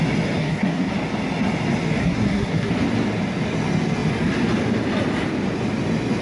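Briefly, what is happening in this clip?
Freight train wagons rolling past at steady speed: a continuous rumble of steel wheels on the rails, with occasional sharp clicks over rail joints.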